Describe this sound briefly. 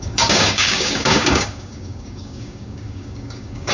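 Kitchen utensils and containers knocking and clinking as they are handled.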